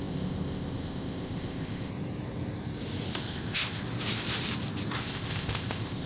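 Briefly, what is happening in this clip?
Crickets chirping at night.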